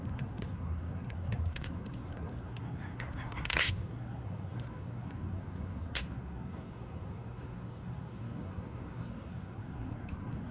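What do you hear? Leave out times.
A balisong (butterfly knife) being flipped in the hand: its handles swing and clack shut, giving irregular sharp metallic clicks.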